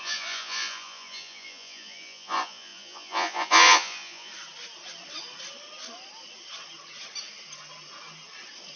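Chaco chachalacas calling, a series of short calls with a loud cluster of three from about two and a half to four seconds in and fainter calls scattered around them.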